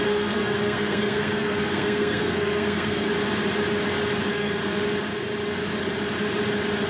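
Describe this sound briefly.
Steady, loud machinery drone of a ship's engine room, with the heavy fuel oil purifier, a centrifugal separator, running at speed and a constant hum.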